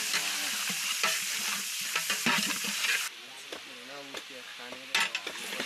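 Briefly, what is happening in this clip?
Buffalo meat frying and sizzling in a large aluminium pot while a long-handled ladle stirs it, knocking and scraping against the pot's sides in quick, uneven strokes.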